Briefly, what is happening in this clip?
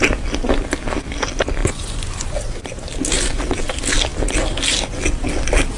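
Close-miked chewing and wet mouth sounds of someone eating forkfuls of soft pancake with whipped cream: a steady run of smacks and clicks, now and then the scrape of a fork.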